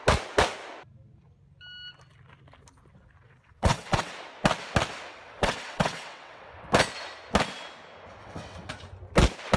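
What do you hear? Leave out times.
Rapid pistol fire on a practical-shooting stage: quick strings of two to four shots fired in fast succession.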